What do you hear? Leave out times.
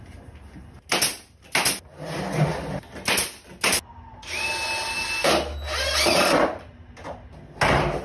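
A cordless drill driving screws into pine framing lumber in a run of short bursts.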